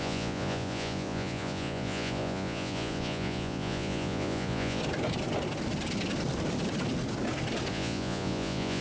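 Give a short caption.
Class 26 diesel locomotive's Sulzer 6LDA28 six-cylinder engine working steadily as it hauls the train. It is heard from an open carriage window, mixed with wind rush and wheels on the rail.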